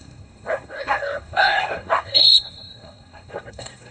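Players shouting across the pitch, then a short, shrill referee's whistle blast about two and a half seconds in, the loudest sound, stopping play.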